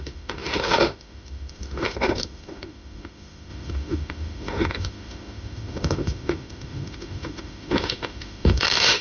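Pieces of metal jewelry clinking and clattering as they are handled and sorted, with scattered light clicks in between; the loudest clatter comes near the end.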